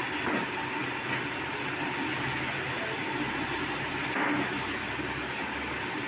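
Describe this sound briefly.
Steady low rumbling background noise with a few sharp knocks.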